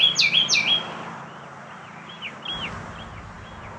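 A songbird singing a fast repeated whistled phrase, about three phrases a second, loud for the first second and then carrying on more faintly for a few more phrases.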